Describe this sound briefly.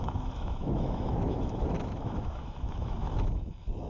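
Mountain bike riding down a dirt forest trail: wind buffeting the microphone over the rumble and rattle of tyres and frame on the dirt.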